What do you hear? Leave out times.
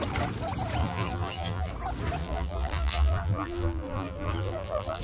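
Several guinea pigs close up, making many soft, short repeated calls and rustling through straw, over a steady patter of rain.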